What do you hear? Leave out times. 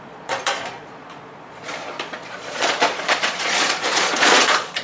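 A hard acrylic tube being handled on a wooden workbench.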